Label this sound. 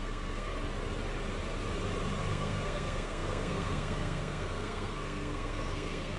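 exhaust fan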